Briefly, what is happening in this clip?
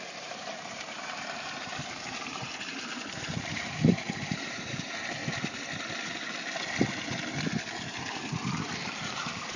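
Water falling as a thin sheet from a spillway into a small pond, a steady splashing trickle.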